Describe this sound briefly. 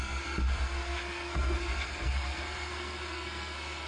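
Steel roll-off container being hoisted onto a roll-off truck: a string of heavy low thuds and clunks as it lifts and shifts, over the truck's engine running steadily.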